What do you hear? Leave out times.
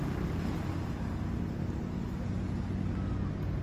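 Road traffic.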